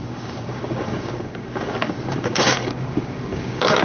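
Hands handling shrink-wrapped cardboard trading-card boxes: a brief rustle about two and a half seconds in, then a louder sudden rustle and knock near the end as a box is grabbed, over a faint low hum.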